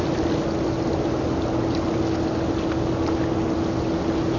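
Steady low drone of the ALTAIR LEADER, a large vehicle carrier under way as it leaves harbour, with a constant humming tone over a rumble. Faint lapping of water runs underneath.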